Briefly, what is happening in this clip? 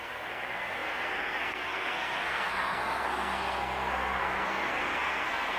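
Narrow-gauge steam locomotive 99 749 working in the distance as it approaches.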